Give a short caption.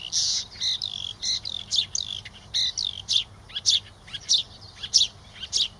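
Reed-type (Acrocephalus) warbler singing: a long, fast, unbroken run of varied scratchy chattering and whistled notes.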